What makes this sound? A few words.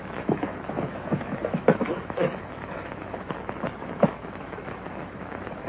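horse hooves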